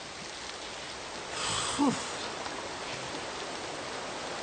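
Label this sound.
shower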